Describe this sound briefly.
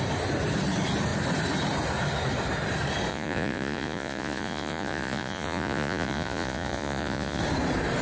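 Freight cars of a mixed manifest train rolling past close by: steel wheels on rail make a loud, continuous rumble with a steady high ring above it.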